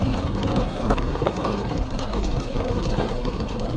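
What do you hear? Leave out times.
A mini bike's small single-cylinder engine running steadily.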